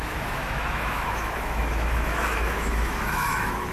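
City street traffic: a steady low rumble of cars on a multi-lane road, swelling a little around the middle.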